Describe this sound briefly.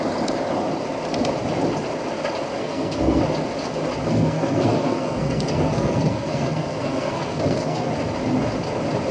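Steady rain during a thunderstorm.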